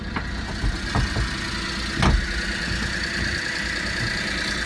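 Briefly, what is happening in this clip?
Mitsubishi Minicab kei truck's small three-cylinder engine idling steadily.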